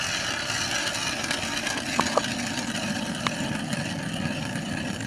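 Powered ice auger drilling into river ice, a steady motor drone with a whine. A few light clicks of handling near the middle.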